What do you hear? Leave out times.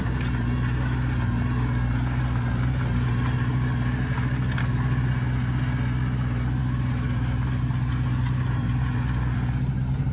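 Diesel engine of a heavy earthmoving machine running steadily, a deep, even engine note that barely changes.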